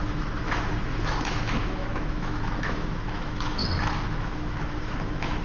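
Table tennis ball clicking off the bats and bouncing on the table during a rally: short sharp clicks at uneven intervals.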